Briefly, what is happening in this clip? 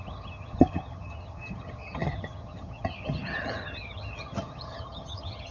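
Stone slabs knocking against each other as they are set in place around a stone fire pit.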